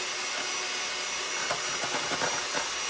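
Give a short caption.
Electric hand mixer running steadily, its beaters whipping instant coffee, sugar and hot water in a ceramic bowl into whipped coffee.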